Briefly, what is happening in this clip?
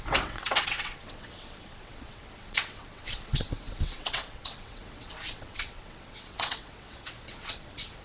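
Irregular clicks and knocks of small fingerboard obstacles, a miniature wooden pallet and a box, being set down and handled on a tabletop.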